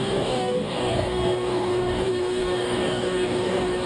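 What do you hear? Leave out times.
A TC Mouras touring car's engine at speed, heard from the onboard camera inside the cockpit.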